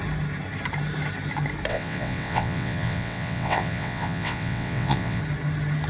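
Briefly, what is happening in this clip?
Hotpoint Ariston front-loading washing machine on a fast spin cycle, its drum loaded with plush toys: a steady low hum from the motor and drum, with scattered light clicks.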